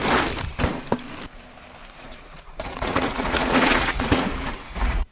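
Mountain bike riding past on a dirt trail: tyres rolling and scrabbling over dirt, with a few sharp knocks from the bike over roots and bumps. It comes in two passes, the second ending in a loud thump, and then cuts off suddenly.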